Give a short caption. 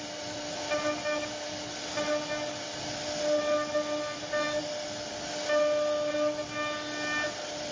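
CNC wood router running, its spindle holding a steady whine while the bit cuts grooves into a wooden door panel.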